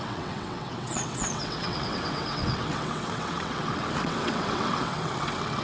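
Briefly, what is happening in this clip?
Two-tone emergency sirens of a Dutch ambulance and trauma-team car, with traffic and engine noise.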